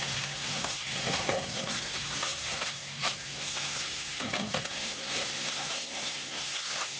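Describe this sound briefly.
Chowmein noodles frying in a steel wok with a steady sizzle. A steel ladle stirs and tosses them, clinking and scraping against the pan again and again, as the sauces and spices are mixed in at the last stage of cooking.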